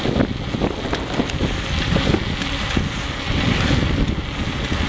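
Wind buffeting the camera microphone: an uneven, gusty rumble.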